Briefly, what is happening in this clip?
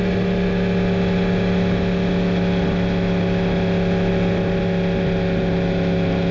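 Yamaha MT-10's crossplane inline-four engine running under way, its pitch easing slowly down.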